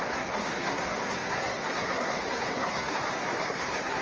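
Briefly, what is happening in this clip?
Several 910SK towel rapier looms running together, a steady dense clatter of many fast overlapping clicks.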